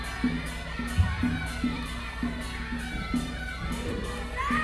Xīnxīng Park, Taipei City - Glove puppetry
Taipei City, Taiwan, 3 November 2012, 20:27